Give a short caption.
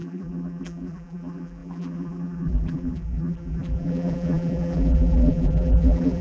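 Weil-McLain CGi gas boiler starting up on a call for heat. A few sharp clicks come first.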